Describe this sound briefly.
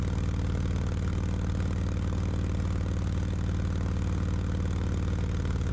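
Touring motorcycle engine running steadily under way, heard from on the bike, its pitch shifting down and up a few times as the revs change.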